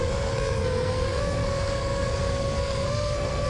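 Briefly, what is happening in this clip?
FPV quadcopter's brushless motors and propellers whining over a low rumble of wind on the onboard microphone.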